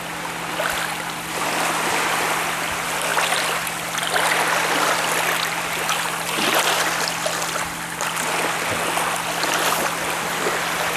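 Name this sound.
ambient noise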